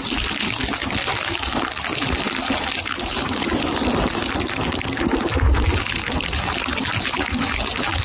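Steady rushing noise of wind and rain at the open doorway of a moving train, with the train's running noise and occasional low thumps underneath.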